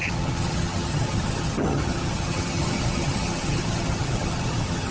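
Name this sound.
room tone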